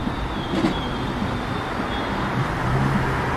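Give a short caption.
Road traffic on a busy multi-lane city street: a steady rush of passing cars that grows gradually louder.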